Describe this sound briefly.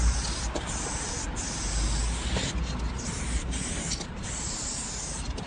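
Aerosol spray paint can hissing as it sprays paint onto a wall, in bursts of varying length with many brief breaks. A low rumble runs underneath.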